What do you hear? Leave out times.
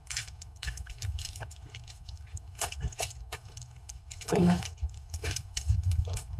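Logs and wooden poles being handled: a few heavy wooden knocks.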